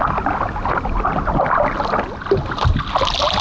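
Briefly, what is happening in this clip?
Paddles dipping and splashing in river water as a small boat is paddled along.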